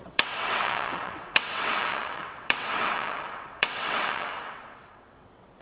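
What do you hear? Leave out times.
Small sledgehammer striking a Subaru Forester's steering knuckle to shock the outer tie rod end's tapered stud loose.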